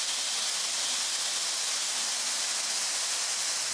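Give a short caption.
Steady hiss of artificial rain: water falling from an overhead rain feature and splashing into a shallow pool.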